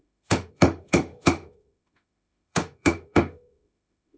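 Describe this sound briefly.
Bench chisel driven by a mallet, chopping out a recess in a hardwood banjo-neck block.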